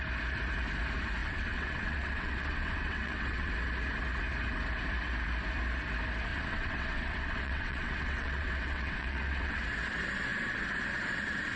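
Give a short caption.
U.S. Coast Guard rescue helicopter hovering, its rotor and engine making a steady noise heard from the open cabin door during a basket hoist.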